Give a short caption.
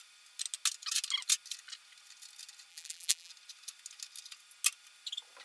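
Steel lathe change gears and tools being handled by hand: irregular sharp metallic clicks, clinks and short rattles as gears are pulled off their studs and set down on the steel chip tray, while the gear train is swapped to cut 13 threads per inch.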